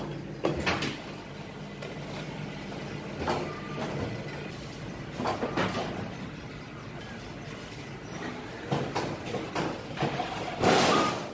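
Fly ash brick and block making machine running, a steady hum with irregular clanks and knocks every second or two, and a longer, louder burst of noise about ten and a half seconds in.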